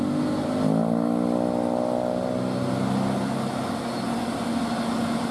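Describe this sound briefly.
Diesel engine of a Hino truck pulling up a steep grade under load, growing louder as it comes closer.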